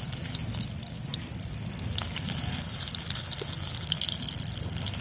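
Masala-stuffed small brinjals sizzling in hot oil in an aluminium kadhai, a steady hiss full of small crackles and spits as each brinjal goes into the oil.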